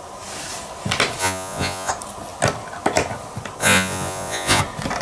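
K'nex plastic rods and connectors clicking and tapping as they are handled and pressed together on a wooden table: scattered sharp clicks, the loudest about three and a half seconds in.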